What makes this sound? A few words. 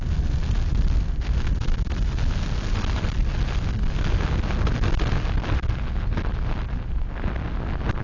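microphone wind noise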